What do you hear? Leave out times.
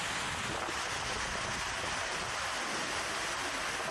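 Surplus water rushing through the open spillway shutters of a dam filled to full capacity.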